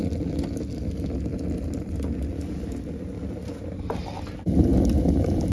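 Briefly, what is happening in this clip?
Wood fire in a rocket heater burning hard, a steady low rushing of the draft through the feed tube and burn tunnel with small crackles.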